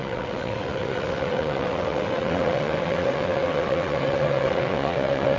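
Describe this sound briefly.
Tobu 9000 series electric train running at speed through a subway tunnel, heard from inside the passenger car.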